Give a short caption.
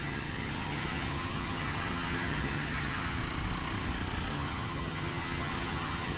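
Honda GX35 small four-stroke engine driving a motorised kayak, running steadily at constant speed, with a steady rushing hiss of wind and water over it.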